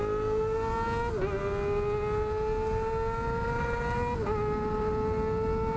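Kawasaki ZX-25R's 250 cc inline-four engine with an Arrow exhaust pulling hard at high revs, its high-pitched note climbing steadily through the gears. Two quick upshifts, about one and a half seconds in and a little past the middle, each briefly drop the pitch.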